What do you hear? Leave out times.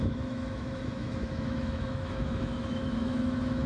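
Freight train cars (tank cars, gondolas and covered hoppers) rolling past close by: a continuous rumble of steel wheels on rail with a steady tone and a lower hum that wavers in strength.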